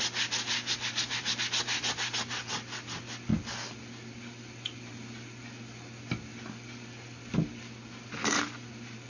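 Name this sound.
paper towel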